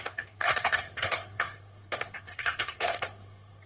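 Typing on a computer keyboard, with irregular short runs of keystrokes separated by brief pauses.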